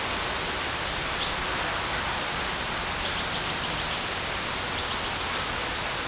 Hong Kong Trail Section, High West, Hong Kong - H006 Distance Post
The sixth distance post in HK Trail, located at the north-northeast of High West, filled with trees and a lots of birds rest there . You can hear the unique calling of birds like Fire-breasted Flowerpecker or Yellow-browed warbler.
港島徑第六個標距柱，位於西高山東北偏北，樹木繁盛，吸引不同雀鳥休息。你可以聽到如紅胸啄花鳥或黃眉柳鶯等的獨特叫聲，可算是鳥語花香。
#Birds, #Bee, #Plane